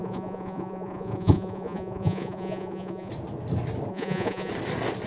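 Handling noise: scattered clicks and scrapes as a plastic microphone shock mount is worked onto a stand, then crinkling plastic wrapping around a condenser microphone, densest about four to five seconds in.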